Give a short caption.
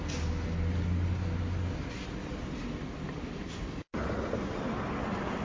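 Road traffic noise from passing cars, in short edited clips.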